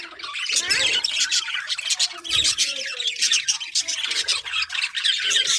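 A flock of budgerigars chattering and squawking: many short, high calls overlapping without a break.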